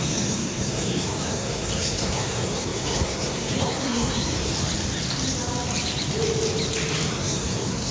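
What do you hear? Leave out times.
A large colony of bats roosting on a cave ceiling, a dense mass of high squeaks and clicks with no break.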